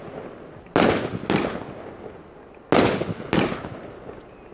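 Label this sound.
fireworks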